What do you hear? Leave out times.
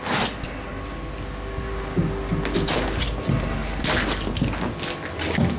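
A few scattered sharp clicks and taps from a barber's scissors and comb during a haircut, over a faint steady hum.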